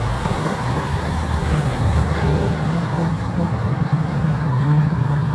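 Steady road traffic noise: an even low rumble with a faint hiss above it, no single passing vehicle standing out.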